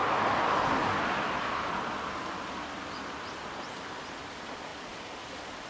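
Diesel railcar train running away along the line, its running noise loudest about half a second in and fading over the next couple of seconds into a steady outdoor hiss, with a few sharp wheel clicks at the very start.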